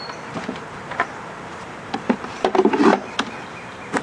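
Honeybees buzzing around the hives, with sharp knocks and clatter of wooden hive boxes being handled, thickest about two-thirds of the way through.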